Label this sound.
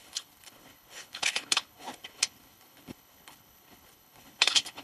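sandpaper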